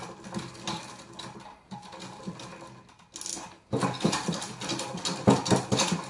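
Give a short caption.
Bicycle chain drive on a hand-cranked expanding-chainring model clicking and rattling rapidly as the crank turns, in several spells with short pauses between them.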